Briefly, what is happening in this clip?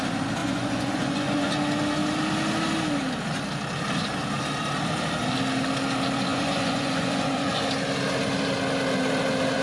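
Heavy farm machine's engine running steadily.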